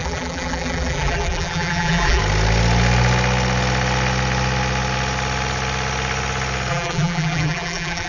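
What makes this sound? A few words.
diesel engine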